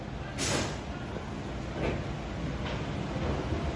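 Roller coaster train rolling out of the station with a low, steady rumble. A short, sharp hiss comes about half a second in, and two softer ones follow later.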